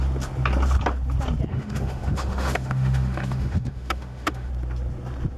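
Low, steady rumble of a B-2 Spirit stealth bomber's four turbofan engines as it flies overhead, with short sharp sounds scattered on top of it.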